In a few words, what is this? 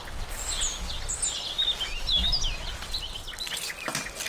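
knife cutting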